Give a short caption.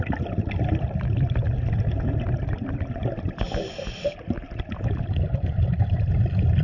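Scuba regulator heard underwater through the camera housing: rumbling bursts of exhaust bubbles alternating with about four short hisses of inhalation. Between breaths come sharp clicks and scrapes from gloved hands working the riverbed.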